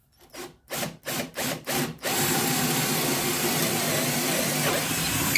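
Cordless drill boring a hole through a softwood board with a twist bit: a few short trigger bursts to start the hole, then a steady run of about three and a half seconds that stops abruptly near the end.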